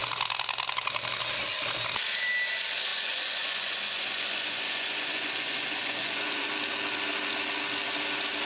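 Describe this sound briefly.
Drill press running, its twist bit cutting into a small metal bracket held in a vise.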